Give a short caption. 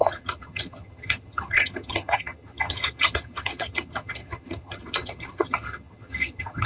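Close-miked chewing and biting of rice and shrimp curry eaten by hand.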